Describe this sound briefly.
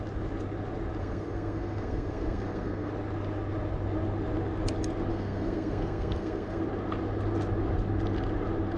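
Mountain bike rolling on a paved path.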